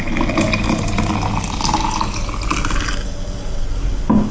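Freshly made coconut milk being poured into a container: a steady liquid pour that stops about three seconds in, followed by a short knock near the end.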